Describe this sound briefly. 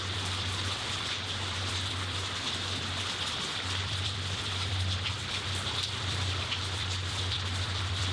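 Heavy rain falling steadily on tree leaves, lawn and garden, a dense, even hiss.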